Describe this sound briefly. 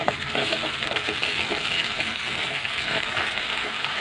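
Onions and green chillies frying in hot oil in an aluminium kadai: a loud, steady sizzle as they are stirred with a wooden spatula.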